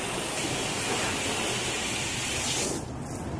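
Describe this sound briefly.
Garden hose spraying water onto a car's hood.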